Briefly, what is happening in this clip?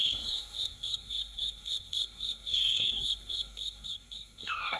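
Rainforest insect chorus: a high, rapidly pulsing insect trill.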